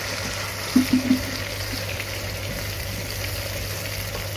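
Ginger-garlic and onion paste frying in hot oil in a pressure cooker: a steady sizzle, with a metal ladle stirring and knocking against the pot a couple of times about a second in.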